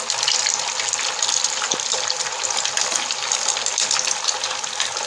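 Stuffed semolina kachoris deep-frying in hot oil over high flame: a steady sizzle peppered with many small crackling pops.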